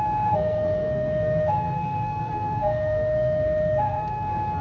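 Railway level-crossing warning siren sounding its two-tone alarm, a high note and a lower note alternating about every second, to warn that a train is approaching, over a steady low rumble.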